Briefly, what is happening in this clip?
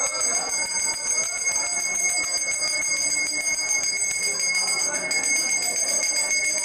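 Temple puja bell rung rapidly and without pause during the aarti, giving a steady, high, shimmering ring, with faint voices underneath.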